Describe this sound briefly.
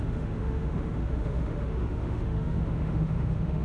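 Combine harvester running steadily while cutting a cereal crop, heard from inside the cab: a constant low engine and machinery drone with a steady whine over it.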